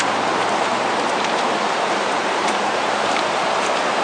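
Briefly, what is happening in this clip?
Steady, even rush of flowing water.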